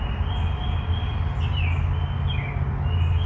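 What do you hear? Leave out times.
Small birds chirping continuously, many quick chirps overlapping, over a steady low hum.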